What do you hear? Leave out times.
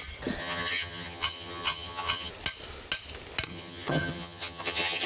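A steel hammer strikes the top of a rebar trap stake again and again, driving it into the ground.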